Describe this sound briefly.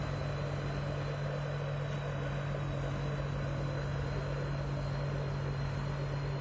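Rice combine harvester running steadily as it cuts standing rice.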